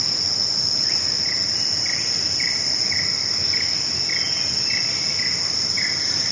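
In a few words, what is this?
insects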